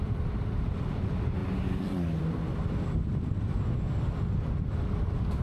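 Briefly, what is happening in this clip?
Street traffic: vehicle engines running and passing, with a steady low rumble.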